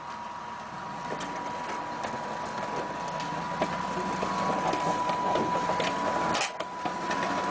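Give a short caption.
Tracked self-propelled howitzer running, its engine carrying a steady high whine, with its tracks grinding and clattering against the lowboy trailer's steel deck as the vehicle tips off the side and overturns.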